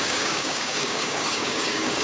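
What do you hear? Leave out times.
Freight train rolling by on the rails: a steady, unbroken noise of wheels on track.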